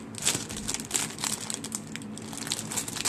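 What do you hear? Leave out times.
Clear plastic packaging bag crinkling and crackling irregularly as hands handle it around a squishy toy.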